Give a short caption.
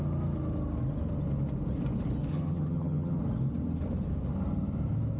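A motor vehicle's engine running continuously, its pitch rising and falling with the throttle, with rumbling road noise underneath.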